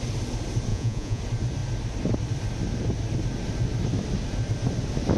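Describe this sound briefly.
Strong wind buffeting the microphone in irregular gusts over a steady low rumble, at sea in very rough weather.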